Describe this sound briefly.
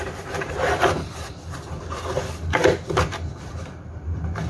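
Packing sounds: a plastic foam wrap rustling as it is handled, and a cardboard box being slid and folded shut.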